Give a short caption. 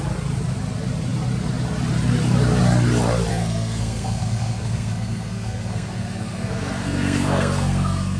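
Motor vehicles passing over a steady low engine hum. Each one swells and fades.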